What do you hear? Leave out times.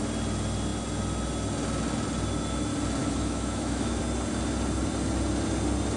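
Two front-loading washing machines, a Siemens Siwamat IQ 716 and a Bosch Aquasensor WFP3231, running side by side.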